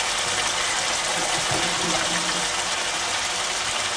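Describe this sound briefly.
Chopped-tomato and vegetable sauce sizzling steadily in a hot frying pan, with a wooden spatula stirring through it at times.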